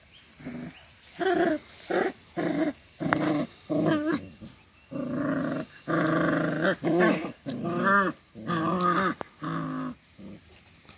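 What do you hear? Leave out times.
Seven-week-old Doberman puppies growling as they play-fight: many short growls one after another.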